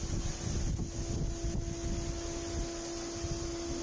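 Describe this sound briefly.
Wet-dry vacuum cleaner running steadily with a hum and a strong airy hiss, sucking marble-polishing slurry off the floor through a squeegee wand.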